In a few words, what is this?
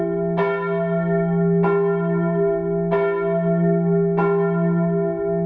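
church bell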